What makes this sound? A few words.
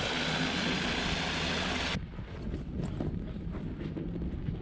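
running water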